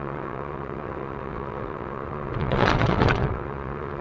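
Cabin noise of a VW Golf V GTI driving slowly on a circuit: a steady engine and road drone. About two and a half seconds in, a loud rattling burst lasts under a second.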